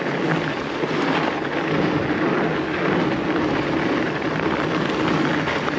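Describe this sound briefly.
Fat bike riding on a packed snow trail: a steady rushing noise of the wide tyres rolling over snow and wind over the camera microphone, with a low hum underneath.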